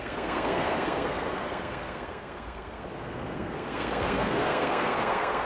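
Surf: two waves rush in one after another, the first peaking about half a second in and the second, a little louder, near the end.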